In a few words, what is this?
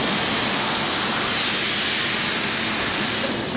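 compressed air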